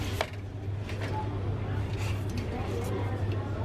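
Aluminium beer cans handled on a store shelf, with one sharp clink about half a second in and a few lighter knocks later, over a steady low hum.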